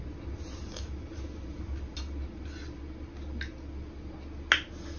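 Close-miked eating of noodles: soft wet chewing and slurping sounds in short bursts, with one sharp click a little before the end.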